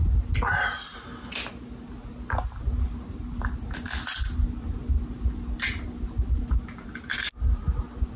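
Close-miked mukbang eating: sharp wet mouth clicks and lip smacks every second or so while chewing, over low thumps from handling the food.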